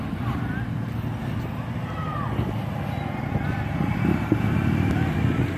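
Steady low outdoor rumble with distant shouting voices from a protest crowd.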